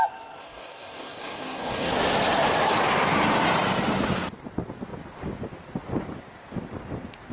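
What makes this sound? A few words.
steam train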